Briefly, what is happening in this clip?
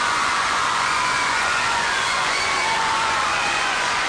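Children's kapa haka group shouting a haka chant loudly in unison.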